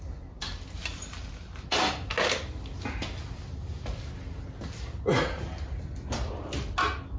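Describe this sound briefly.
About half a dozen scattered knocks and clinks of engine parts and tools being handled, over a steady low hum.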